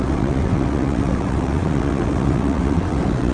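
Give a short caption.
Steady, loud roar of a blast furnace cast house during tapping, with molten iron and gas rushing out of the opened tap hole.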